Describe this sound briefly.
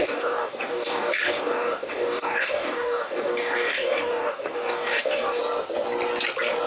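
Electrolux Turbo LT12B 12 kg top-load washing machine agitating a load of laundry in a full drum of water: water sloshing with irregular splashes over a steady motor hum.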